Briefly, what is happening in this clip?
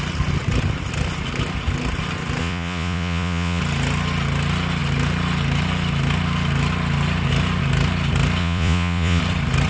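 Rotakt RO75RS 7 HP motor hoe's single-cylinder petrol engine running steadily under load while tilling.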